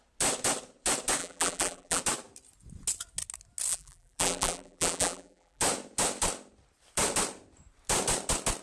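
Rapid handgun shots in a practical-shooting stage, mostly fired in quick pairs a fraction of a second apart, with short gaps between groups as the shooter moves from target to target; a couple of dozen sharp reports in all, ending in a fast run of shots near the end.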